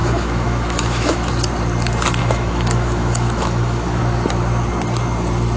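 Paper sandwich wrappers crinkling in scattered light ticks as wrapped sandwiches are handled and set on metal sheet pans. A steady low electrical hum from kitchen equipment runs underneath.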